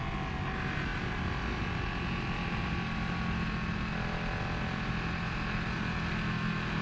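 Ducati 959 Panigale's Superquadro L-twin engine running at a steady cruise while riding, mixed with wind rushing over the microphone.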